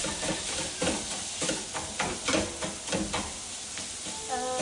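A utensil scraping and knocking in a frying pan of browning ground sausage, with a few separate clicks over a faint sizzle.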